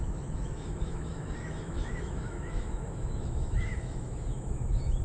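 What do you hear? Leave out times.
Outdoor suburban ambience: birds calling on and off, over a steady high insect drone and a low rumble that swells now and then.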